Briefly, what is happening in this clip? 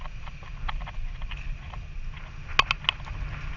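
Low road rumble and wind noise on a camera mounted outside a car driving slowly over a rough, wet road.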